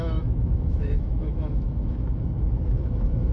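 Steady low rumble of a moving pickup truck heard from inside the cab: engine and road noise.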